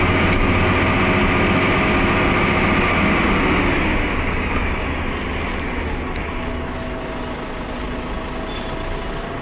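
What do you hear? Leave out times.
Cummins ISMe-335 10.8-litre straight-six diesel of a Transbus Trident III bus pulling under load.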